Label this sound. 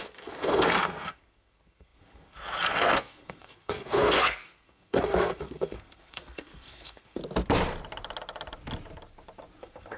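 snow shovel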